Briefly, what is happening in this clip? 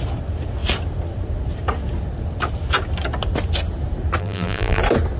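Wooden shed door swung shut and its latch worked by hand: scattered clicks and knocks.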